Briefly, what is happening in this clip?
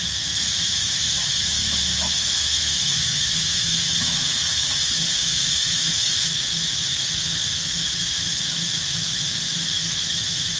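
Steady insect chorus in the forest, a constant shrill drone that does not change.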